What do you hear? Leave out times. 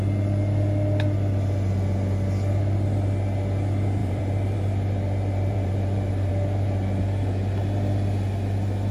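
Komatsu hydraulic excavator's diesel engine running steadily while digging.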